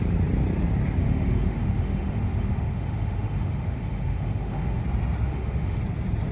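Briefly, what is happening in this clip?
Road traffic passing close by: a truck, motor scooters and cars driving over the crossing, giving a steady mix of engine and tyre noise.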